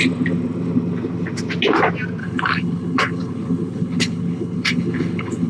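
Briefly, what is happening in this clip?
Kittens moving about close to the microphone: scattered light clicks and taps over a steady low hum.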